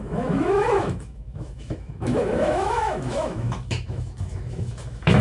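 Rooster crowing twice, each crow rising and then falling in pitch. Near the end comes a single sharp thump, the loudest sound.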